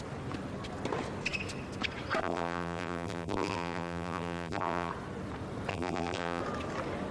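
Tennis ball struck back and forth by rackets in a rally: five sharp hits, about a second and a quarter apart.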